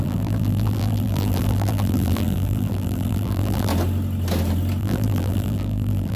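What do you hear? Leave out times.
Samsung mini excavator's diesel engine running under hydraulic load, its note swelling and dipping as the boom and bucket work. Several sharp crunches of the burned-out Ford Bronco's metal body as the bucket crushes it.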